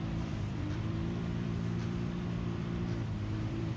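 ATV engine held at high revs while the four-wheeler spins its tyres through mud. The pitch rises about half a second in, holds steady, then dips briefly near the end and comes back up.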